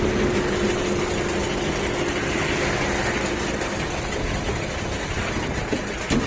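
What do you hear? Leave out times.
Goods truck driving on the highway.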